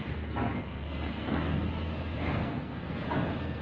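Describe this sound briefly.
Heavy cargo trucks driving up a ro-ro ferry's steel bow ramp: a steady low diesel rumble.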